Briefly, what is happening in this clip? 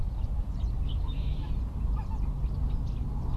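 Geese calling: many short, high yelps scattered through the whole stretch, faint, over a steady low hum.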